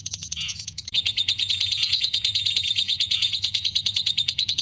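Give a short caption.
Lovebird singing its long 'ngekek' chatter.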